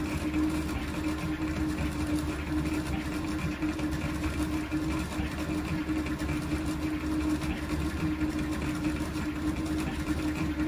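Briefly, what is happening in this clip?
Large toolchanger 3D printer printing at high speed: stepper motors and gantry chattering through rapid short moves over a steady hum. The sound goes on evenly with no pause.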